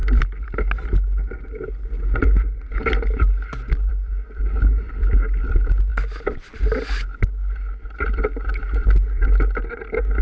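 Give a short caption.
Mountain bike riding fast over bumpy grass, heard through a camera mounted on the bike: heavy wind buffeting on the microphone and tyre rumble, with frequent knocks and rattles as the bike hits bumps.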